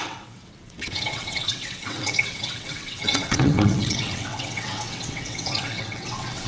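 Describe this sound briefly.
Water running in a grooming tub and wet rubbing as shampoo lather is worked into a cat's fur by hand.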